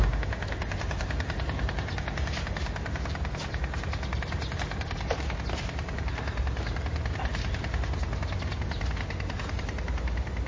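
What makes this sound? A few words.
gate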